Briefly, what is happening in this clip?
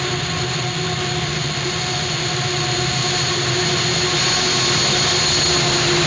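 A consist of Union Pacific diesel locomotives, led by SD70ACe UP 1989, runs steadily as it approaches.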